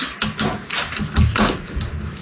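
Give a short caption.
Metal clatter and clanks as a stainless steel parts tray is handled and set down on a cast-iron bench vice.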